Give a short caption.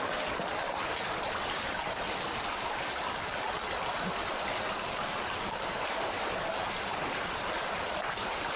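Steady, faint outdoor hiss.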